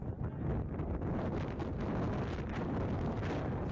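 Wind buffeting an outdoor camera microphone: a loud, steady low rumble.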